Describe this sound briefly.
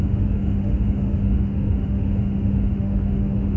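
Steady low rumble of a container ship under way, its engine and machinery droning, with a constant low hum over the rumble.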